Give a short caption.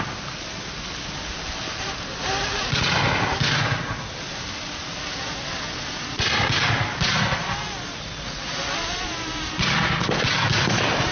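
Professional fireworks display heard from close to the firing site.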